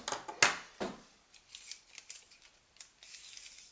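Tape measure being pulled out and its blade laid along a rifle: a quick run of scraping rasps and sharp clicks in the first second or so, the loudest click a little over half a second in. Fainter light ticks follow.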